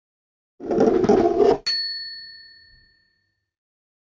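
A short noisy rush, then a single bright bell-like ding that rings and fades over about a second.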